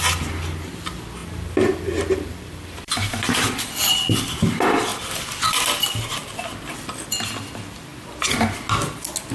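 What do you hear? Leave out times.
A Gigabyte GTX 640 graphics card and its plastic fan shroud being handled and fitted together, with a small screwdriver: scattered clicks, taps and rustles of plastic and metal.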